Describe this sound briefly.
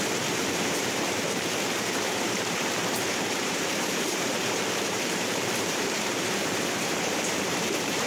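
Heavy rain falling steadily, an even rushing hiss that does not let up.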